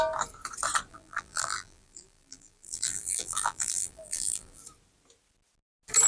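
Small die-cut card pieces being handled and laid on a sheet of card: faint, scattered paper rustles and light ticks, with a louder rustle near the end.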